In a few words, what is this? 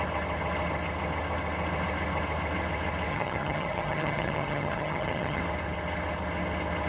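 truck engine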